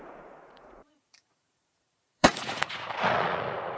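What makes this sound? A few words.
explosion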